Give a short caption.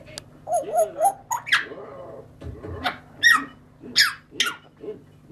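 African grey parrot calling: a rapid string of short squawks, clicks and sharp downward-sliding whistles, about a dozen in all.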